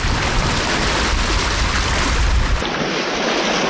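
Wind buffeting the microphone over sea waves washing and splashing against shore rocks. About three seconds in, the wind rumble drops away, leaving the quieter wash of the water.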